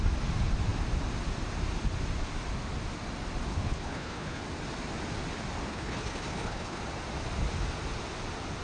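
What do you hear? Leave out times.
Cyclone wind and heavy rain: a steady rush of rain with gusts that swell louder a few times.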